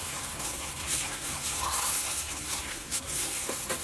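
Cooked mud crab being pulled apart by hand over a plastic colander: a few short cracks and snaps over a steady hiss, with faint animal calls in the background.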